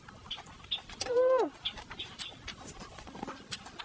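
Close-miked eating sounds: wet mouth clicks and smacks from chewing rice and pork ribs. A little after a second in comes one short, louder pitched cry that falls in pitch at its end.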